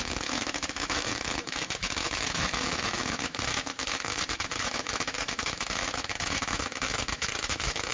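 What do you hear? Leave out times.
A long string of firecrackers going off on pavement.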